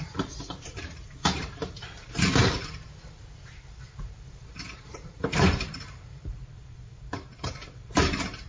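Knocks and soft thuds of bread dough being handled and weighed: dough pieces set into and lifted out of a metal bowl on a kitchen scale, and put down on a wooden counter. There are four sharp knocks, the loudest about two and a half seconds in, with quieter handling sounds between them.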